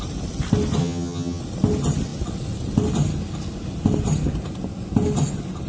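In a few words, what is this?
heavy machinery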